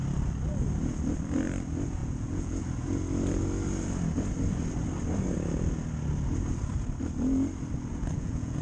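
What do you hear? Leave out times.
Dirt bike engine heard from the rider's helmet, revving up and down continuously as the bike is ridden hard along a single-track trail.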